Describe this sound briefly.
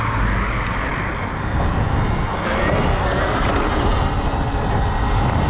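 Wind rushing over the microphone of a rider on a moving Talaria Sting R electric dirt bike.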